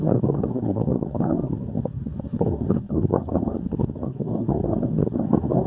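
Strong wind buffeting the microphone: loud, gusty noise that rises and falls irregularly.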